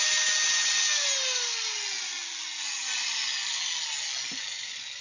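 Bosch 6-100 angle grinder running with a steady high whine, then switched off about a second in and winding down, its pitch falling and fading over about three seconds. A test run after fitting new 607 and 608 bearings and a new set of carbon brushes.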